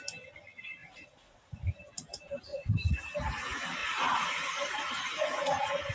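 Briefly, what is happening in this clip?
Stray background noise coming through participants' unmuted microphones on a video call.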